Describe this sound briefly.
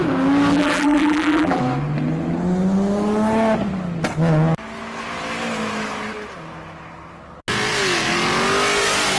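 Sports car engines revving and accelerating hard, pitch climbing and dropping back at each gear change, in several short passes that change abruptly from one car to the next.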